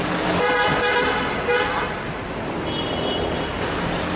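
Car engine running with a low, steady rumble, and a car horn tooting about four short times in the first two seconds.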